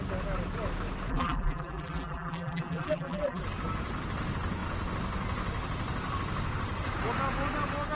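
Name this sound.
road traffic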